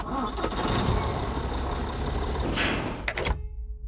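A motor vehicle engine starting and running, with a brief surge near the end and a couple of sharp clicks before it cuts off suddenly.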